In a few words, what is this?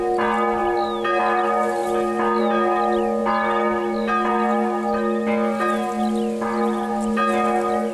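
church bell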